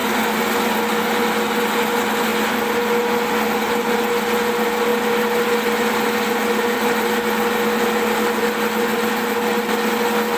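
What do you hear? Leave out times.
Soybean cracking and hull-separating machine running steadily: a constant motor hum over the rushing of cracked soybeans streaming down its chute.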